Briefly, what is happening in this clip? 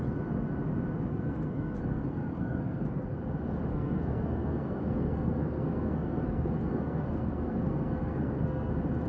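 Steady cabin noise of a Boeing 737-800 in flight.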